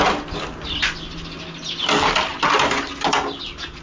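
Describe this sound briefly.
Water pouring and splashing, with irregular knocks and clatter.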